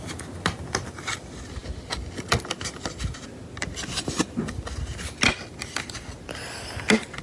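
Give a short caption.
Phone case being pried off a phone by hand: irregular plastic clicks and scraping.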